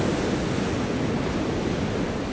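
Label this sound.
ocean waves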